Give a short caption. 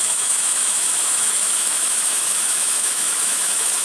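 Muddy runoff water rushing steadily over rocks in a small flooded stream channel, an even splashing roar with no breaks.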